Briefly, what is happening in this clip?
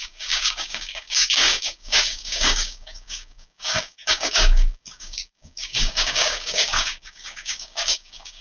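Sticker album starter pack's packaging being torn open and handled: a run of irregular tearing and rustling sounds.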